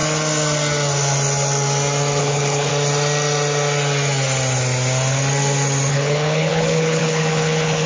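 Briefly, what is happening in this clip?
Stihl gas cut-off saw on a walk-behind cart, its two-stroke engine running at high speed as the blade cuts asphalt.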